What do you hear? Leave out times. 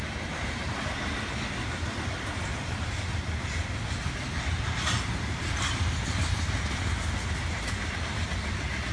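Double-stack intermodal container train rolling past, a steady deep rumble of the well cars and their wheels on the rails, with a few sharp clicks now and then.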